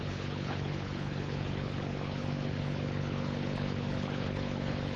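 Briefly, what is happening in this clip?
A steady low drone of several held tones, slowly growing a little louder.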